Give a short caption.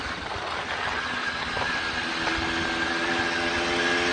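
1970 Balkan 50 moped's 50 cc two-stroke engine running under way, with wind rumble on the microphone.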